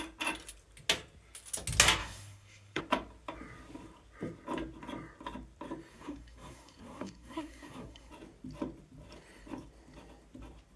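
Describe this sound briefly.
Brass hose adapter being screwed by hand onto a shower fitting: a run of short metal clicks and thread scraping.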